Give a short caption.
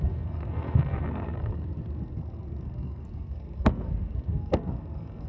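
Fireworks going off over the RC model plane.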